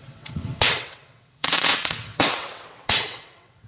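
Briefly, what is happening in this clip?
Consumer fireworks firing in a rapid series.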